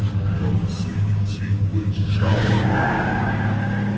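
A car engine running with a deep, steady drone. Its noise swells and roughens about two and a half seconds in, as if the car is pulling away. The sound is slowed down and lowered in pitch in the chopped-and-screwed style.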